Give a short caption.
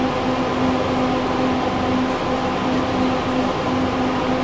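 Tram running, heard from on board: a steady electrical hum with a held tone over the even rumble of the ride.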